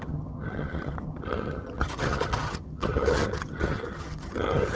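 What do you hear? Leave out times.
A hiker's quick, rhythmic breathing while climbing, with footsteps on snow and rock.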